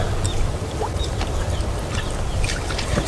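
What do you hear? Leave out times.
Water splashing and slapping as a hooked small crucian carp thrashes at the surface while it is pulled in, over a steady low rumble of wind.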